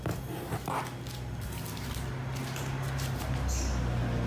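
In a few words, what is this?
scissors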